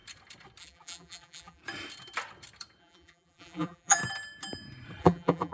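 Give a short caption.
Socket ratchet clicking in rapid runs as the alternator's 10 mm mounting bolts are backed out.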